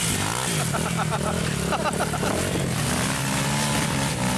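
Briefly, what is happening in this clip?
Dirt-bike engines running and revving on a muddy trail, with a crowd of voices shouting and chattering over them.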